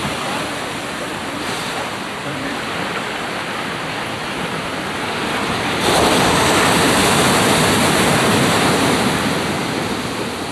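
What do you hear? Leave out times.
Small waves breaking and washing up on a sandy beach.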